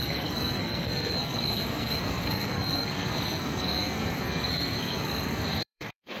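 Night insects chirping in a high, pulsing trill about twice a second over a steady rushing noise. The sound cuts out twice, briefly, about five and a half seconds in.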